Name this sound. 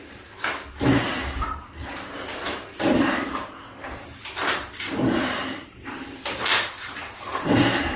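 breathing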